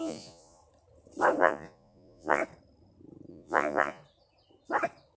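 Pomeranian barking: about seven short barks, several in quick pairs, the first one longer and drawn out.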